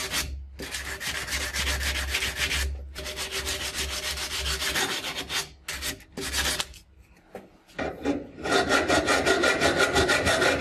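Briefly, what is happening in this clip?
An abrasive sanding block rubbed back and forth over the rust-pitted steel hilt of a ground-dug Mauser K98 bayonet, in strokes with short pauses.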